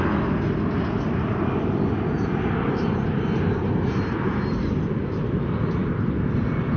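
Steady low outdoor rumble with a faint drone that slowly falls in pitch.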